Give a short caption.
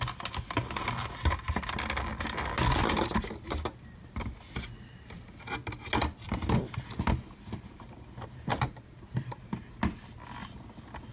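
Opened plastic housing and parts of a Black and Decker cordless pet vacuum being handled: irregular plastic clicks, taps and scrapes.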